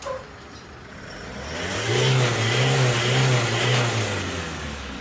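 Isuzu D-Max pickup's engine revved up: the engine sound swells about one and a half seconds in, holds loud for about two seconds, then dies back down.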